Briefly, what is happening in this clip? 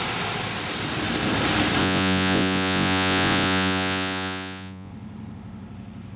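Tractor engine running as it pulls a swath wilter, whose pick-up and draper throw straw aside, with a loud rushing noise over the engine.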